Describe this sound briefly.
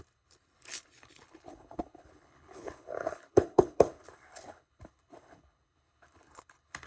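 Hands handling cardboard and plastic packaging during an unboxing: scattered rustles, scrapes and sharp clicks.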